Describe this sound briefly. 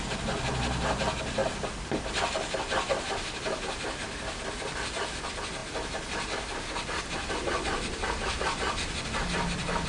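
Pastel pencil scratching over canvas-textured cotton pastel paper in quick, short scribbling strokes as the point is worked around in small movements, a soft continuous rasp.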